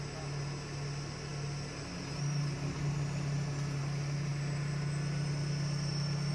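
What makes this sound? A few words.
crane engine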